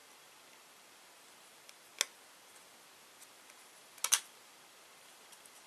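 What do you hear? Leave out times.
Small sharp clicks and taps of a screwdriver tip and tiny bolts against an IDE-to-mSATA adapter's circuit board.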